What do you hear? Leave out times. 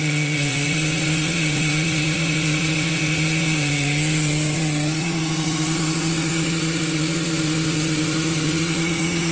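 Stihl MS880 two-stroke chainsaw with a 64-inch bar and skip chain running at full throttle, ripping a slab lengthwise through an oak trunk on an Alaskan chainsaw mill. The engine holds a steady high note under load.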